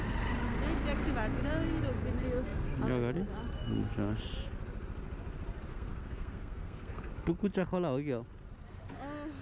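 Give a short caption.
A motorcycle running along a city street, a steady low rumble with passing traffic, under a voice that talks on and off.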